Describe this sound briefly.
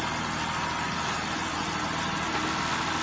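Tractor with a front-end loader, its engine running steadily as it drives back and forth.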